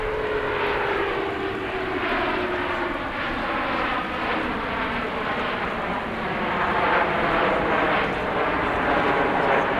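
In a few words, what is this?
jet aircraft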